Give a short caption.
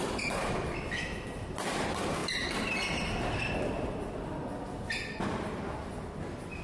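Badminton play in an echoing hall.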